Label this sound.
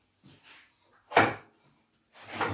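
angle grinder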